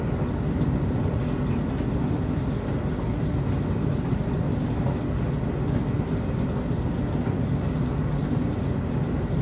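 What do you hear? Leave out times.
Electrolux tumble dryer running with a load of laundry: a steady low rumble from the turning drum and motor, with a few faint clicks as the clothes tumble.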